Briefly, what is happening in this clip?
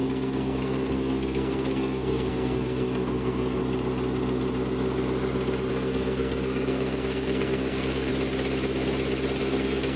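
Tractor-powered wheat thresher running continuously: a steady, even mechanical drone from the engine and the belt-driven threshing machine.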